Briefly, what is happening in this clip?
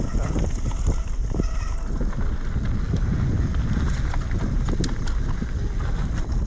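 Wind rushing over the microphone on a fast mountain-bike descent, with the tyres rumbling on the dirt trail and the bike clattering and rattling over roots and bumps.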